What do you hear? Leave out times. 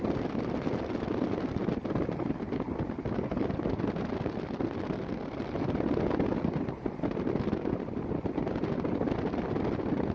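Wind buffeting the microphone of a phone filming from a moving vehicle, mixed with the vehicle's running and road noise: a loud, steady rush.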